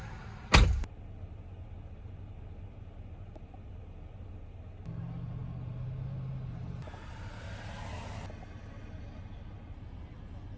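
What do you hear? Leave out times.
Police patrol car.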